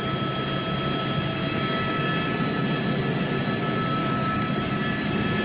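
Helicopter in flight heard from inside the cabin: a steady, loud rumble of engine and rotor with several constant high whining tones over it.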